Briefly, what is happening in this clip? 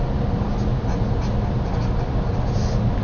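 Felt-tip marker writing on paper: faint, short strokes of scratching over a steady low hum.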